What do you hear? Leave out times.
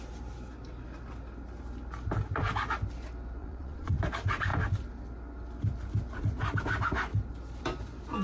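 Metal bench scraper cutting through dough and scraping on a wooden cutting board.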